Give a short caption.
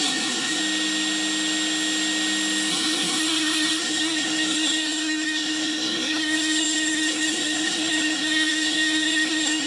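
Homemade drum sander running steadily on a freshly fitted drum bearing, with a steady hum and a high whine, in a test run before the drum has been re-trued. A thin wooden board is being fed through it.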